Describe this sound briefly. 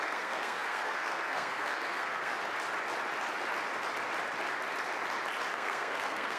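Audience applauding.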